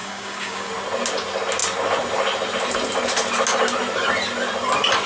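Wooden rolling pin rolling out stiff dough on a granite counter: a faint, even rubbing and rolling sound with scattered light clicks.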